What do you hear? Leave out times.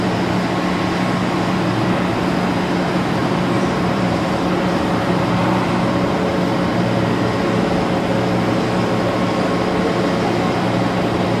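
Towboat's diesel engines running with a steady low drone and hum, pushing loaded coal barges through the lock.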